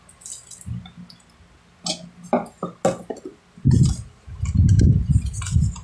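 Handling noise from unpacking a smartphone: a few sharp clicks, then a cluster of dull knocks about four seconds in, as the phone is set on its cardboard box and the box and its small white accessory are handled.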